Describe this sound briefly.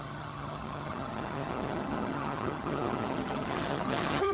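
Heavy truck engine running, getting louder as it approaches.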